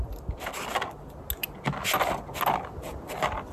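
Brass .38 revolver cartridges clinking and scraping in an ammunition box as fingers fish them out: a scatter of faint small clicks and rustles.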